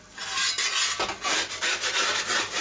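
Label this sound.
pizza peel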